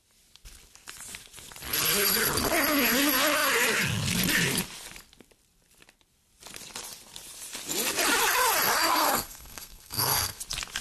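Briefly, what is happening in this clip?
Tent door zipper pulled along its track to open and close the door.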